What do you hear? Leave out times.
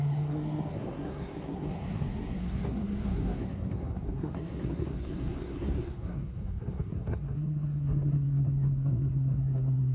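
Toyota Camry engine heard from inside the cabin, revving hard under full-throttle acceleration. The pitch climbs.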